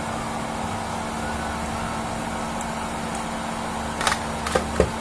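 Steady background hum with a steady low tone, like a room's air conditioning. About four and a half seconds in come a few light clicks and taps as the fiber cable and the optical power meter are handled.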